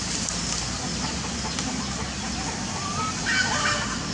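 A few short pitched animal calls against a steady background: a brief one just after three seconds and a busier cluster of calls about three and a half seconds in, with a single sharp click about half a second in.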